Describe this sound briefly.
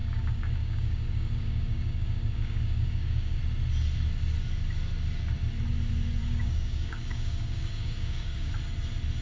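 Concrete pump truck's diesel engine running steadily, an even low hum with no change in speed.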